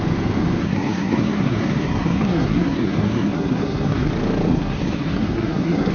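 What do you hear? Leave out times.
Helicopter cabin noise in flight: the steady drone of the engine and rotors heard from inside the cabin.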